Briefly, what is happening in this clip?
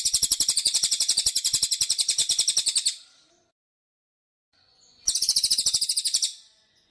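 Caged cililin and kapas tembak songbirds calling in long bursts of very rapid, high-pitched notes. There are five bursts with short pauses between them.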